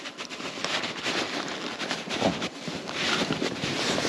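Crackling rustle of a winter jacket and gloved hands handling a fish while the hook is worked out of its mouth, louder in the second half.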